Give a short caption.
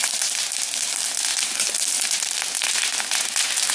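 Dense, irregular crackling: many small sharp clicks and snaps, running on without a break.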